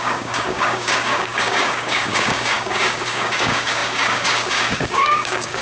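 Light taps and scuffles throughout, with one short, rising kitten mew a little after four and a half seconds in.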